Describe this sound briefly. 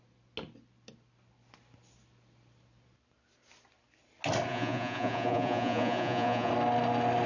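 A few light clicks of wood blocks being handled.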